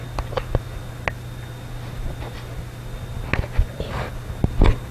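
A scattering of sharp clicks and knocks, the loudest about a second in and a close pair near the end, over a low steady hum.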